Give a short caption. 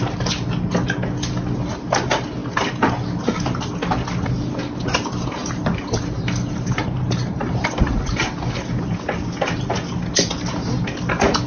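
People eating biryani with their hands: wet chewing and lip-smacking, a steady run of short smacks and clicks over a low, even hum.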